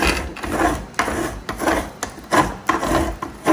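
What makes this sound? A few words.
idiyappam press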